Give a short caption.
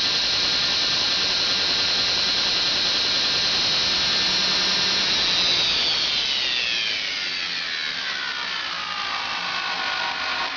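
Zoomie Products Model 66 2x72 belt grinder running its abrasive belt on a 1 HP motor under variable-speed drive.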